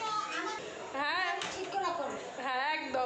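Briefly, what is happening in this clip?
Voices talking in a room.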